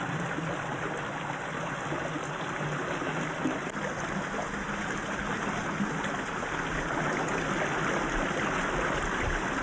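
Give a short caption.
Shallow rocky creek water flowing and trickling steadily.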